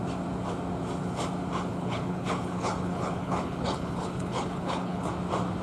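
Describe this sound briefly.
Gresley A4 three-cylinder steam locomotive pulling a train away, with loud steam hiss over a steady low drone.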